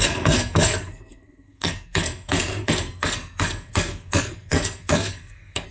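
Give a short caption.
Hammer blows driving a shaft into a gear heated to 275 degrees to expand it for a press fit. Three quick blows.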